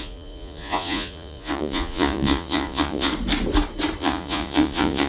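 A chef's knife chopping celery on a wooden end-grain chopping board: after a slow first stroke, rapid even chopping of about six knocks a second starts about one and a half seconds in.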